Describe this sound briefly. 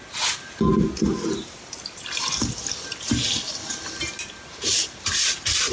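A gloved hand scoops small fish mixed with roasted rice out of a stainless steel bowl and packs them into a glass jar, making short scraping and rustling sounds.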